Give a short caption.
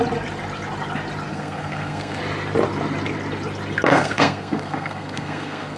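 Water squirted from a squeezed plastic bottle into an aquarium.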